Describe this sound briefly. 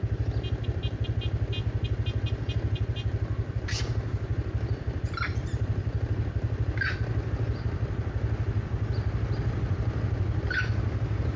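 A motor scooter passes close by.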